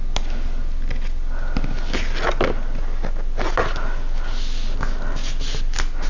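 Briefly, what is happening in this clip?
Cardstock card pieces handled by hand, lifted, folded and pressed flat.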